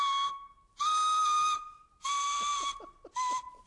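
A standard water tap with a hole made in it, blown as a wind instrument: a breathy, whistle-like tune of about five notes close together in pitch, the first ones held and the later ones shorter.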